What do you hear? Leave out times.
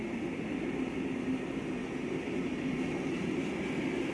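Freight train of rail tank wagons rolling past close by. A steady rumble and hiss of steel wheels on the rails.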